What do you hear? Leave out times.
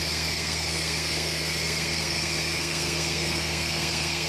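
Large band sawmill running steadily with a low, even hum as a trembesi (rain tree) log is fed through its blade on the carriage.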